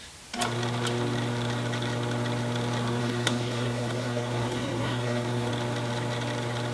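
An electric motor switches on abruptly about half a second in, then hums steadily at a constant low pitch with higher overtones and scattered light ticks.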